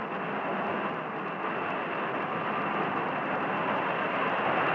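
Jet aircraft in flight: a steady, even rushing engine noise that builds slightly, dull-topped as on an old film soundtrack.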